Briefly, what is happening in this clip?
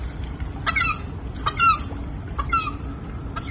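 Gulls calling overhead.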